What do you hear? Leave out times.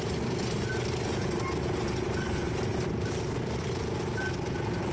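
Engine of a miniature amusement-park train running steadily as the train rolls along, an even drone with no change in speed.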